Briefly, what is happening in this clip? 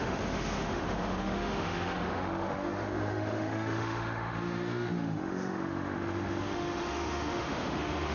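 Heavy diesel trucks pulling past close by, their engines running loud under load.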